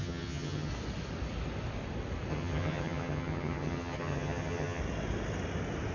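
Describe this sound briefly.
Steady city street noise: traffic running past with a low rumble.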